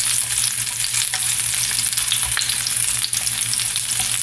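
Chopped shallots, garlic, kencur and red bird's-eye chillies sizzling in a little oil in a wok as they are sautéed, a steady hiss with scattered crackles and pops.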